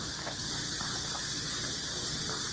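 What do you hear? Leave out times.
Long-haired Chihuahua licking a frozen milk ice pop: faint, quick wet licking clicks, over a steady high hiss.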